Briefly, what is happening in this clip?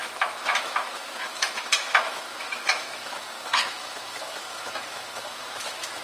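A ratcheting wrench clicks in a run of irregular strokes.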